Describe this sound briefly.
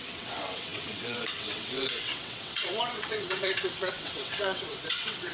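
Onions and garlic sizzling in butter in a frying pan while they are stirred. A utensil scrapes the pan and knocks against it a few times.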